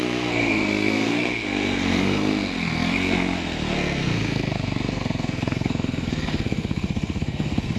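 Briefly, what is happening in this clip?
Snow bike engine running under throttle in deep snow.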